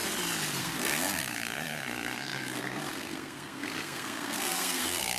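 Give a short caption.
Motocross motorcycle engines racing past, revving hard and easing off so the pitch climbs and drops over and over as riders work the throttle and shift gears.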